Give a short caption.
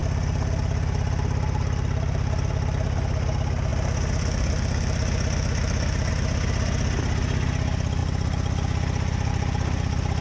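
Engine of an old red open-top 4x4 jeep running steadily at low revs, heard close up from the vehicle's body, with no revving.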